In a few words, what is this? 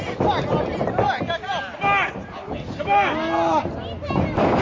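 wrestling ring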